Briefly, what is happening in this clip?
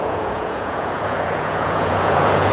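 Jet engine noise from an Airbus A350 airliner on approach to land.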